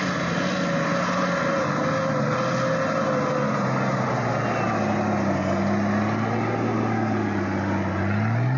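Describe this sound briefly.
Nissan Patrol GR's engine labouring off-road under load, its revs rising and falling as it crawls and climbs.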